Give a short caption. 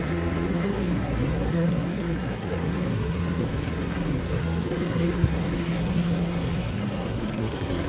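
Toro ProStripe 560 walk-behind rotary mower's petrol engine running at a steady speed while cutting grass.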